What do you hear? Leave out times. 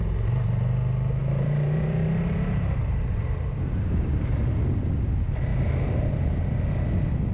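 Steady wind and road noise from a moving vehicle.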